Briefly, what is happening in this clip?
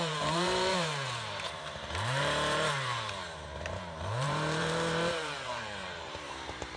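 Chainsaw idling with a steady low hum.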